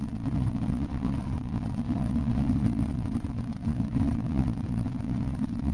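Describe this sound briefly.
Long-distance coach running at highway speed, heard from inside the cabin: a steady low rumble of engine and road noise.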